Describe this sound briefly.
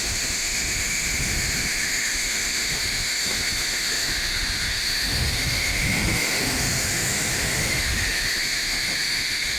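Zipline trolley pulleys running fast along the steel cable with a steady high whir, over wind buffeting the microphone.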